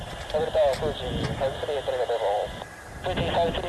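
Air-band radio chatter, tower or pilot voice transmissions heard through a receiver's speaker, in two spells of talk, with faint jet engine rumble underneath.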